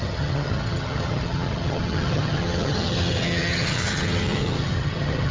Binaural recording.
A sunny Saturday afternoon around the big church in The Hague. The actual street name is Rond de Grote Kerk which means ‘Around the big church’.
Een zonnige zaterdagsmiddag rond de Grote Kerk in Den Haag. Rond de Grote Kerk is ook daadwerkelijk de straatnaam.